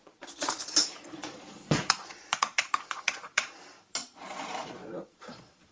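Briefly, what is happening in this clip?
Kitchen utensils and dishes clattering.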